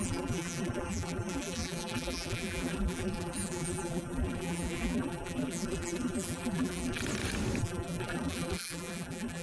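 Steady low rumble of wind with scattered short, high chirps and whistles from a flock of birds at the feeder. A few sharp clicks come through, the loudest about eight and a half seconds in.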